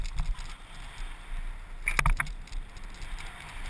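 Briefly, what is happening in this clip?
Trek Remedy 8 full-suspension mountain bike descending fast over gravel and dirt: a steady hiss of tyres on loose stones over a low rumble of wind on the microphone.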